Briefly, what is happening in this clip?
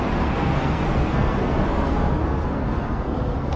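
Steady road traffic noise: a continuous hiss over a low rumble.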